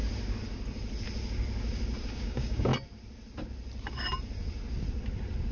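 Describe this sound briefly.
Steady low mechanical rumble, with a few light metallic clicks as starter-motor parts are handled.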